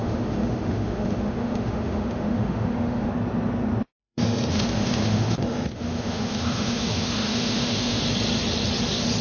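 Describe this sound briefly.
Spiced chicken pieces sizzling as they fry in a little oil in a nonstick pan on high heat, being stirred, with scattered clicks against the pan.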